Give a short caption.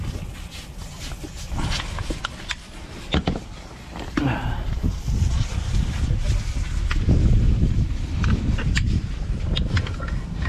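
Steel concrete-pump hose clamps being picked up and clanking against each other, heard as scattered, irregular knocks over a low rumble.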